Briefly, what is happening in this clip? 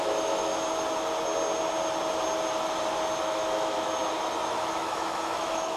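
Klokow plunge router running steadily with its dust extractor drawing through the hose.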